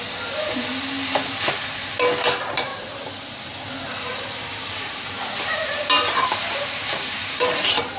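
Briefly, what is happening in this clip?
Chowmein noodles and vegetables sizzling in a hot wok as they are stir-fried together.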